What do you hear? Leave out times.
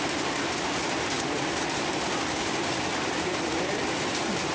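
Heavy rain falling steadily: a dense, even hiss flecked with small sharp drop hits.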